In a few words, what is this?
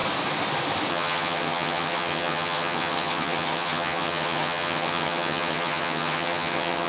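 stream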